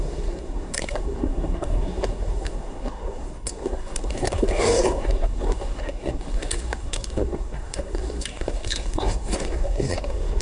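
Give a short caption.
Close-miked biting and chewing of strawberries and jelly: wet crunches and mouth clicks.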